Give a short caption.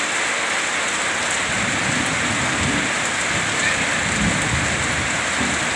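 Heavy rain pouring down, with water streaming off a roof edge onto the ground, a steady dense hiss.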